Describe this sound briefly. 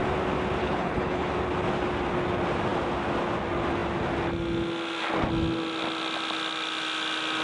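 Light aircraft's engine and propeller droning steadily in flight with heavy wind and airframe noise. The engine note rises a little and settles back.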